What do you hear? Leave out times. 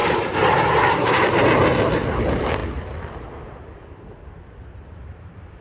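F-35A Lightning II's F135 turbofan jet engine, loud in a close pass.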